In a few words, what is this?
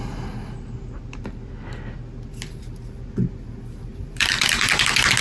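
ink bottle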